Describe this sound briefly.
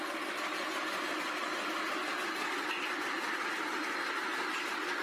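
Rope braiding machines running, their bobbin carriers circling and the gear works making a loud, steady mechanical clatter.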